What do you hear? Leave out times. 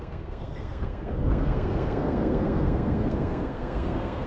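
Ocean surf washing up the beach, with wind on the microphone.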